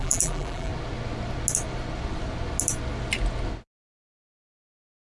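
A few sharp computer mouse clicks over faint room noise. The sound then drops to dead silence about three and a half seconds in.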